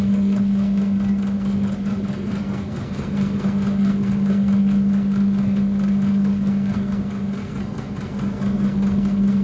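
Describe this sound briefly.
Steady mechanical hum of a long-distance passenger train, with one strong, unchanging low tone.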